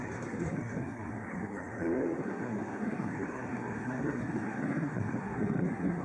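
A steady low engine rumble that swells slightly near the end.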